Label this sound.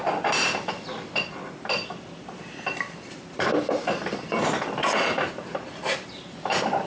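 hand plane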